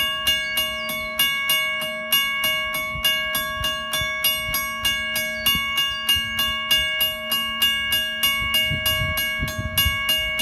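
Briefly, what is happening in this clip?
Railway level crossing warning bells ringing in rapid, regular strokes, with low rumbling underneath, while the crossing is active for an approaching electric train.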